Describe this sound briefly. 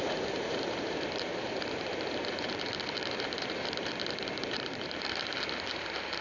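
Riding a Buell 1125R motorcycle at speed: wind rushing over the bike-mounted microphone, with the 1125 cc V-twin engine faint underneath.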